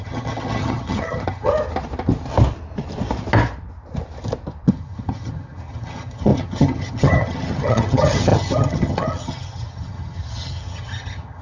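A cardboard box and its polystyrene foam packing being handled and pulled apart, with scattered knocks, clicks and rubbing. The loudest knock comes about three and a half seconds in.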